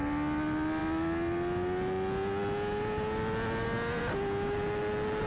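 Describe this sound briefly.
Inline-four sport bike engine running at highway speed under heavy wind rush, heard from the rider's seat.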